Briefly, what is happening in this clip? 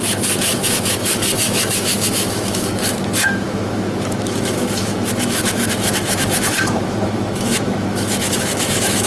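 A small hand tool scraping and scrubbing caked grime off a 1958 Harley-Davidson Sportster's engine case, in runs of quick rasping strokes with pauses between them.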